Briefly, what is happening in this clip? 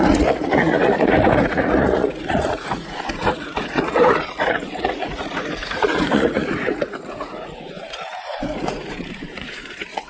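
Giant Reign E+ electric mountain bike ridden over a rough trail: tyres rumbling on the ground and the bike rattling and knocking, unevenly loud throughout.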